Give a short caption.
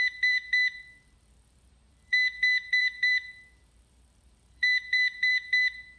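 Ecovacs DEEBOT N79S robot vacuum on its dock sounding its error alarm.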